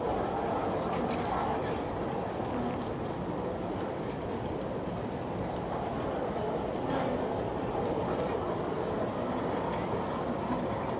stansted airport, baggage claim
baggage belt noise.
recorded july 18, 2008.